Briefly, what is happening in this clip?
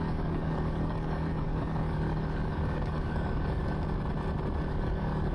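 ATV engine running steadily as the quad cruises along a trail, holding an even pitch throughout.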